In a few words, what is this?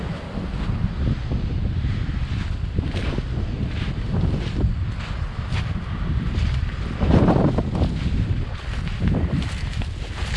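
wind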